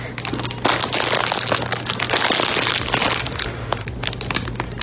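Loose clear plastic wrap crinkling as a wrapped plastic case is handled and turned, a dense run of crackles that thins out about three and a half seconds in.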